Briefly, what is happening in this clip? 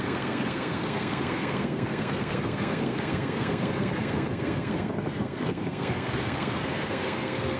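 A tour boat under way: its engine runs steadily while water churns in the propeller wake, with wind buffeting the microphone.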